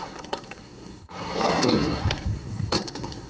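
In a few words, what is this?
skateboard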